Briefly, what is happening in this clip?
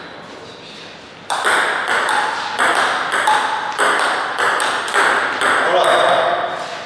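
Table tennis rallies: the ball clicking sharply off the paddles and the table in quick strings, several rallies with short pauses between points.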